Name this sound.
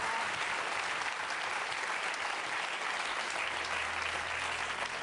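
audience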